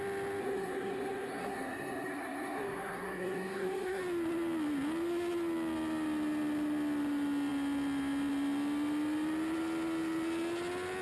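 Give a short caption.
2008 Yamaha R6's inline-four engine under racing throttle, heard onboard with wind rush.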